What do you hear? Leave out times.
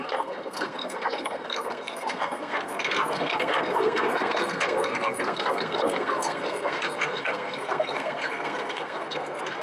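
Farm steam tractor chugging and clanking as it approaches.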